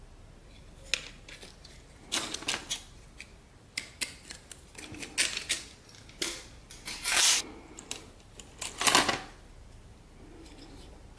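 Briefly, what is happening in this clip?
Laptop circuit boards and small plug-in cards clicking and clattering against each other as they are handled and sorted by hand, in irregular clicks and short rattles with brief pauses between.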